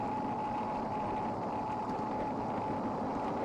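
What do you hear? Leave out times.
Ride-on 7½-inch-gauge model of a Virginian EL-3a electric locomotive running along the track: a steady, loud running noise of its electric drive and wheels on the rails, with a constant whine held at one pitch.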